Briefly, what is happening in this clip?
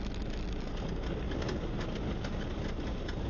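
Off-road vehicle driving slowly along a rough dirt track, heard from inside the cab.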